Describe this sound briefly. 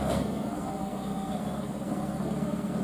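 Truck engine under heavy load, revving up and falling back again and again as the truck churns through deep mud.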